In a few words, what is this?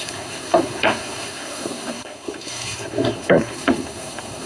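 nail gun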